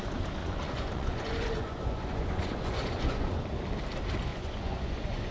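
Steady low rumble of a bicycle rolling along a brick-paved street, picked up by a camera mounted on the bike, with wind buffeting the microphone.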